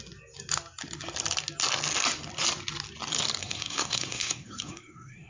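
Foil trading-card pack wrapper being torn open and crinkled as the cards are slid out, a series of irregular crackling rustles, loudest about one and a half seconds in.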